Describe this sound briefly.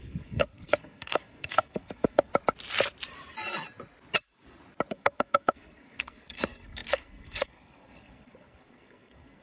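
Cleaver chopping on a wooden board: quick runs of sharp chops.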